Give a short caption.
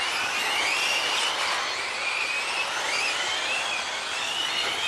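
Several 1/8-scale electric GT RC cars racing. Their brushless motors and drivetrains make a high whine that rises and falls in pitch again and again as they speed up and slow down, over a steady hiss.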